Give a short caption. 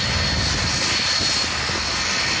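Yak-110 aerobatic aircraft under power for takeoff: its twin radial piston engines and central turbojet running at high power.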